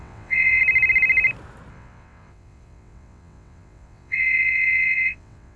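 Smartphone ringing with an incoming call: two trilling telephone rings, each about a second long, nearly four seconds apart, over a faint low hum.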